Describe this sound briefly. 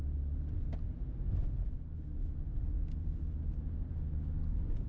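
Car on the move.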